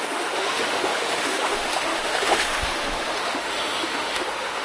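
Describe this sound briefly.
Shallow rocky stream running over stones in a steady riffle.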